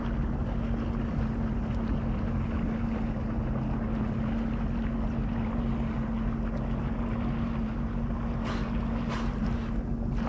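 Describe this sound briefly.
Jet ski engine idling steadily with a low hum, under wind on the microphone and water noise.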